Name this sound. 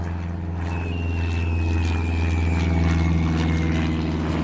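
propeller airplane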